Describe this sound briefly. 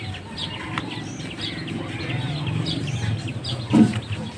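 Chickens clucking and small birds chirping, with a few sharp clicks of plastic toy parts being pressed and snapped together.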